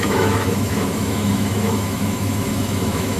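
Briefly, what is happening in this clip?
A wooden spatula stirring a thin sauce in a wok, with a few light taps against the pan, over a steady low hum.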